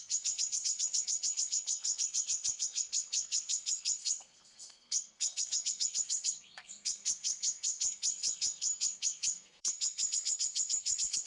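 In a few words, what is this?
sunbird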